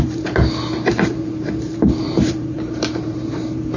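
Light taps and clicks of small black discs being picked up and set down on a round wooden board, about six in four seconds, over a faint steady hum.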